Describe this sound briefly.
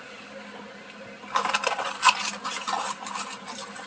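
Eating McDonald's fries close to the microphone.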